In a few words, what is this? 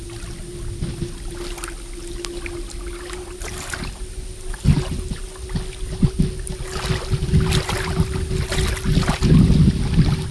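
lapping water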